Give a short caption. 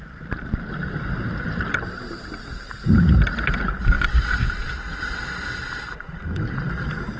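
Scuba diver breathing underwater through a regulator: a hiss on each inhale.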